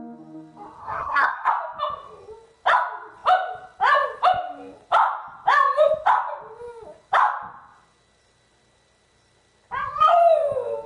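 A dog barking repeatedly in short runs, about ten sharp barks, then after a pause a longer cry falling in pitch and one more bark. This is the distress barking of a dog left alone, a sign of separation anxiety.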